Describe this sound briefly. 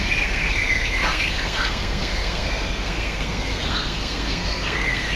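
Songbirds chirping faintly in short repeated phrases, over a steady low hum and hiss.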